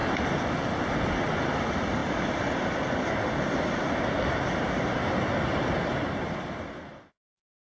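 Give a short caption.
Scattered clicks and crunches of footsteps on a forest trail over a low hiss.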